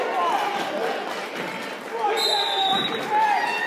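Voices of coaches and spectators calling out in a reverberant school gym during a wrestling bout, with a thump about three seconds in.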